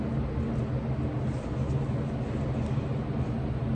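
A steady low mechanical hum with a few fixed low tones and a faint hiss, unchanging throughout.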